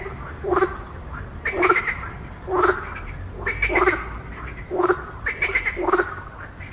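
An animal calling over and over, about once a second, each call falling quickly to a low note, over a steady low rumble.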